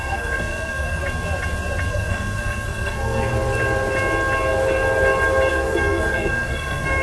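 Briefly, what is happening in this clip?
Amtrak Silver Star locomotive's air horn sounding for a grade crossing: several long blasts with short breaks and one short blast, over the low rumble of the approaching train.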